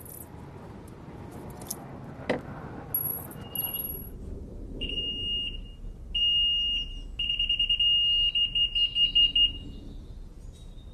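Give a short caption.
Laser level receiver on a grade pole beeping with a high, single-pitched tone.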